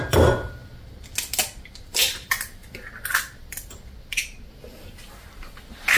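Two sharp knocks of an egg against the rim of a glass cup, the glass ringing faintly after them, then scattered soft clicks and crackles as the eggshell is broken open over the cup.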